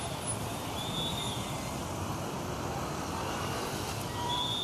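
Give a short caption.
City street traffic: a steady rumble of motorcycle and car engines and tyres.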